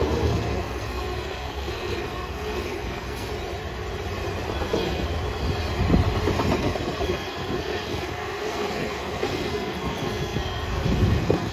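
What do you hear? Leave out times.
A westbound Canadian Pacific grain train passes.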